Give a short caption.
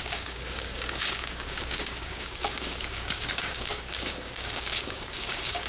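Irregular rustling, crinkling and small clicks as a hand and sleeve work among the rubber hoses and corrugated plastic wiring loom in a car's engine bay, taking out the starter's upper bolt by hand.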